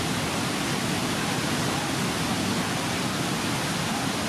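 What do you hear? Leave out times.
Waterfall pouring onto rocks close by: a steady, unbroken rush of water.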